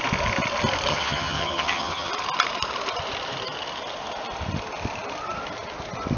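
Small live-steam model tram with a double-acting engine running along garden railway track. It gives a steady hiss with quick faint ticking, and there are scattered low thumps.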